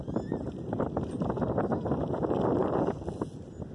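Footsteps of the person filming on dry grass and dirt, a quick run of scuffs and crunches, mixed with wind on the microphone; the noise eases about three seconds in.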